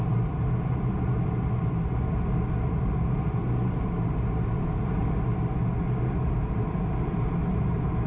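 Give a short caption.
Steady rush of airflow over a sailplane's canopy in flight, a constant noise with a faint hum.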